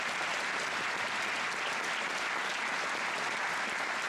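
Audience applauding steadily: dense, even clapping from many hands in a theatre hall.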